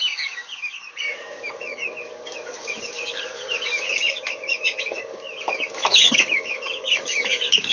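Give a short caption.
A brood of young Easter Egger chicks peeping continuously in many overlapping high chirps.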